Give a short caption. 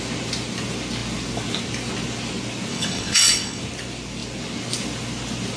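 Metal forks clicking and scraping against glass plates: a few light clinks.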